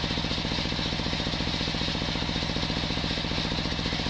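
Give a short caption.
Large circular table saw running steadily as planks of jackfruit wood are ripped on it, a loud rattling machine drone whose tone shifts several times as cuts start and finish.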